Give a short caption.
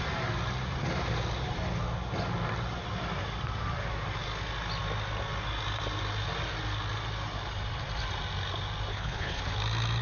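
Kubota M6040SU tractor's diesel engine running steadily under load while pulling a disc plow through dry field stubble.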